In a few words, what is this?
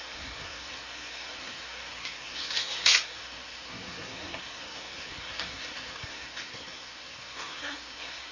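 fan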